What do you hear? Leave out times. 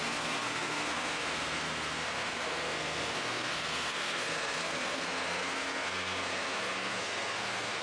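Heavy storm rain and runoff making a steady wash of water noise, with cars driving through standing water on the flooded street.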